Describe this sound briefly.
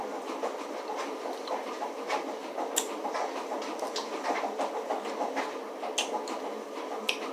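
Chewing a caramel and peanut-butter hard candy and handling candy wrappers: scattered small clicks and crinkles over a steady background hiss.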